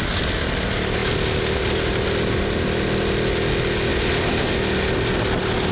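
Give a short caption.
Honda Innova 125's single-cylinder four-stroke engine running steadily on the move, heavily mixed with wind buffeting the microphone.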